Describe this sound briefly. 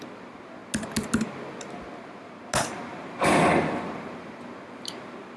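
Computer keyboard typing.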